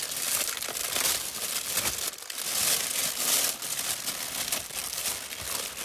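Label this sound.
plastic bag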